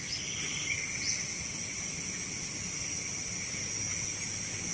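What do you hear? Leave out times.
Insects droning steadily at one high, even pitch, with a few faint short chirps over the top.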